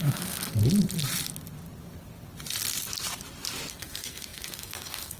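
Clear plastic wrapping crinkling and tearing in short irregular crackles as it is pulled off coins by hand, with a quieter pause around the middle.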